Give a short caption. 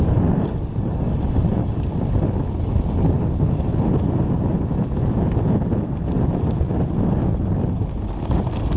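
Mountain bike ridden fast down a dirt singletrack.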